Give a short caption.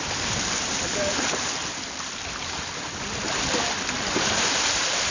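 Water rushing and splashing along a sailing yacht's hull as it cuts through choppy water, with wind buffeting the microphone.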